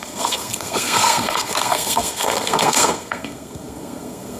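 Pages of a picture book being turned and handled: papery rustling with light taps, loudest about three seconds in.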